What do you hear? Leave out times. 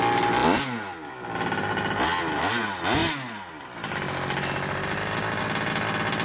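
Small fuel engine of an RC car running steadily on a stand, its throttle blipped in short revs that fall back.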